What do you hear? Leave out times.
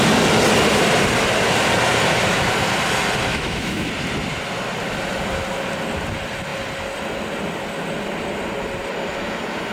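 Electric-hauled freight train passing at speed.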